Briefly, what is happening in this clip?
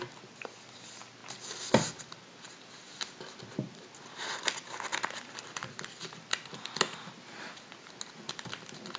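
Origami paper being folded and creased by hand: faint, irregular rustling and crinkling with short sharp clicks as the folds are pressed down.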